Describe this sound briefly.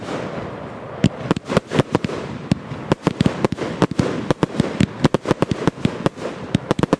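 Fireworks display going off in a dense, continuous barrage.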